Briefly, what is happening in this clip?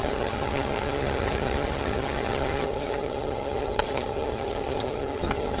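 Small electric fan of a mosquito trap running with a steady hum.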